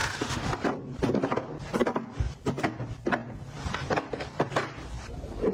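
Toiletries, including plastic mouthwash pods, bottles and boxes, are handled and set into plastic organizer bins. The result is a run of irregular sharp knocks and taps with some rustling.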